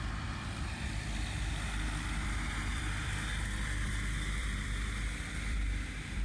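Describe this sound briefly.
Road vehicle driving along, recorded on board.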